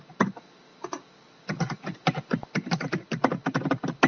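Typing on a computer keyboard: a couple of single keystrokes, a brief pause, then a quick run of keystrokes as a username and password are entered.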